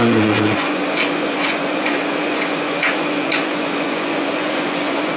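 A few light, sharp clicks and taps from a small screwdriver working on the NVMe dock's enclosure, over a steady faint hum.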